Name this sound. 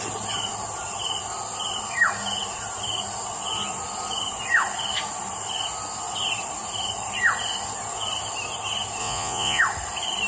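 bird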